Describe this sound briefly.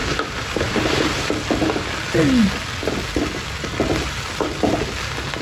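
Sliced lemongrass and kaffir lime leaves sizzling in hot oil in a wok while a metal spatula stirs them, with repeated scrapes and taps of the spatula against the wok.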